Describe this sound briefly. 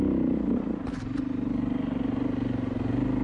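Beta dirt bike engine running steadily as the bike climbs single-track trail, its note rising and falling a little with the throttle.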